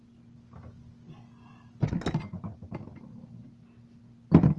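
Two short bursts of clattering and rattling handling noise, one about two seconds in and a louder one near the end, over a faint steady low hum.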